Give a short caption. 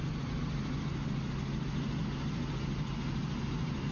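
Helicopter engine and rotor drone heard inside the cabin in steady cruising flight: a loud, even, low hum that does not change.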